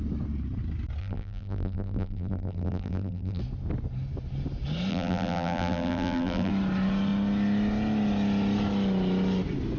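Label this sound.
vehicle engine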